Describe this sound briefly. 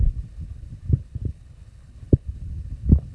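Handling noise on a phone's built-in microphone while the phone is held and its screen scrolled.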